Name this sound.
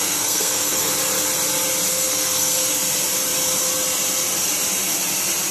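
sawmill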